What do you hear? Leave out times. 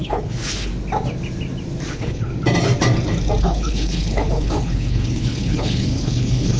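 Chickens clucking in short, scattered calls.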